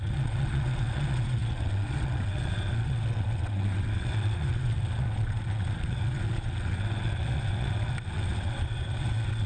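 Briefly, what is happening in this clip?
Snowmobile engine running steadily at cruising speed, heard from the rider's seat, with a constant low drone and snow and air rushing past.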